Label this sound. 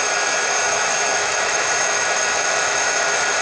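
magnetic drill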